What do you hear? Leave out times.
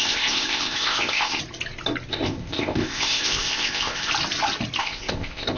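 Tap water running from a bathroom sink faucet and splashing into the basin. The splashing dips briefly a few times.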